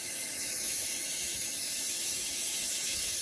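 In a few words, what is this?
steam locomotive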